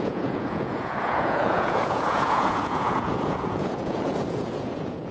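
Blizzard wind blowing hard across the microphone, a steady rush that swells in a stronger gust about a second in and eases again after a few seconds.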